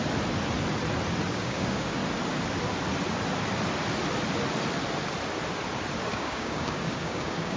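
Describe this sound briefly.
Rushing water of a rocky stream running over rapids: a steady rush that fades gradually through the stretch.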